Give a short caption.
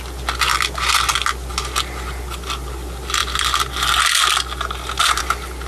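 Strand of small wooden beads clicking and rattling against each other as it is handled, with rustling of its clear plastic packaging. The clicks come in scattered clusters.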